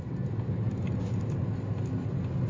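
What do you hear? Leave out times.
Steady low rumble of a car driving, heard from inside the cabin.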